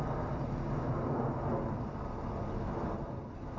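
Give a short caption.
Jet engines of a Boeing 747 passing low overhead on its landing approach.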